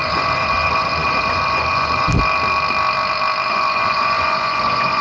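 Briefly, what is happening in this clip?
Steady whine of several fixed high tones inside a submarine compartment.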